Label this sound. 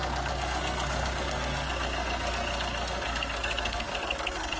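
tractor engine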